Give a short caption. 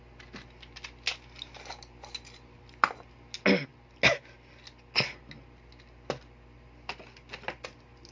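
Irregular clicks and knocks of a spring-type airsoft M1911 pistol being handled and opened by hand, with its parts, magazine and tools tapped and set down on a wooden table.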